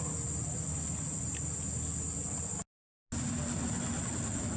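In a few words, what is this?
insects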